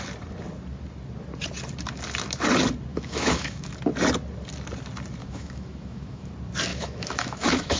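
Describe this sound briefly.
Ramen slime, glossy slime with clay noodles worked through it, being kneaded, folded and pulled apart by hand.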